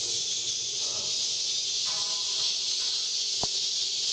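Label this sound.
swiftlets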